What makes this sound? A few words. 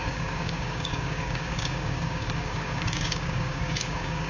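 engine bolts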